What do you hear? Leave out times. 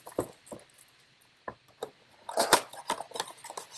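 Baseball trading cards handled by hand as a stack is flipped through: a string of short sharp clicks and slides.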